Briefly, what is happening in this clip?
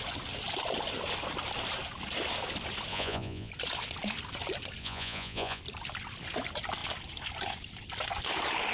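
Water splashing and dripping as fish thrash in a seine net pulled through shallow pond water, with scattered sharp slaps.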